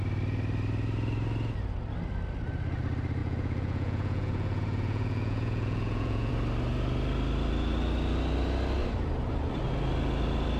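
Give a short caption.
Triumph Scrambler 900's parallel-twin engine running under way on the road.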